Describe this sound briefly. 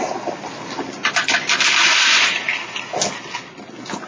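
A bag of Champ Mini Chunk dry dog food rustling, with kibble poured rattling into feeding dishes in two main pours. Around these are clatter and scuffing footsteps.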